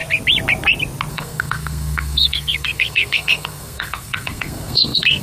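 Young male budgerigar chattering close to the microphone: a rapid run of short chirps, clicks and warbled squeaky notes, louder in phrases near the start, about two seconds in and about four and a half seconds in.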